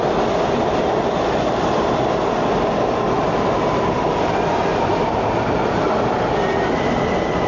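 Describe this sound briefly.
WMATA Metrorail train running through an elevated station, with a steady rumble of wheels and motors throughout. A falling motor whine comes as the train slows, and a steady whine follows while it stands.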